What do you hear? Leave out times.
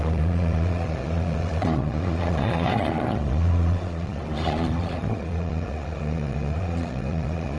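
2020 Bobcat S570 skid steer's diesel engine running steadily, its note swelling and easing as the hydraulics raise and tilt the loader bucket.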